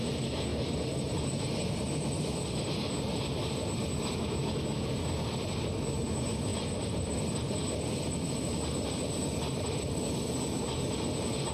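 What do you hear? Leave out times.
Rajdhani Express passenger coaches rolling past at speed over a steel girder bridge: a loud, steady rumble.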